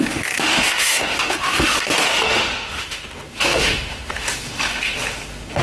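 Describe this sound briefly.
Headlight lens of a 2017 Mercedes-Benz C-Class LED headlight being pulled off the housing by hand, making a dense run of cracks and clicks as it comes free.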